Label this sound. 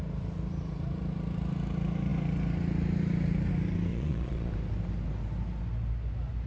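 vehicle engine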